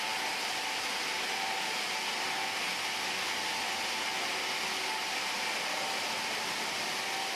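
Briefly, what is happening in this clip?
Optical-fibre drop-cable production machinery running: a steady whirring hiss with a constant high whine.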